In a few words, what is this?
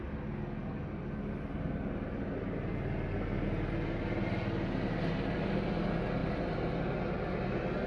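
helicopter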